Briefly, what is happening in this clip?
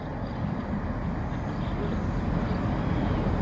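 EMD GR-12 diesel locomotive approaching with its passenger train. The two-stroke diesel engine and the rumble of the train grow steadily louder as it draws near.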